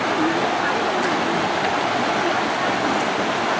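Steady rushing of flowing stream water, an even hiss with no breaks.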